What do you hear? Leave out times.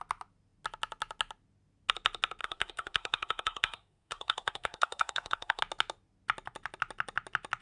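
Typing on a macropad fitted with Gateron Milky Yellow linear switches, an FR4 plate with plate foam, and double-shot SAL-profile keycaps. A few single keystrokes come first.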